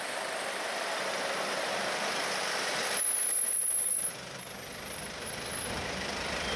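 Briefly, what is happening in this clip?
Lamborghini Aventador's V12 engine running at low speed amid heavy street traffic.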